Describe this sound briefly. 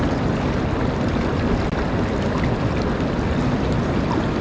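Steady rush of shallow water flowing and rippling over stones.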